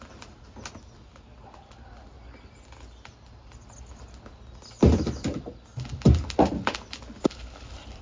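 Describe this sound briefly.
Small wood fire crackling in a metal fire bowl, with sharp pops scattered throughout.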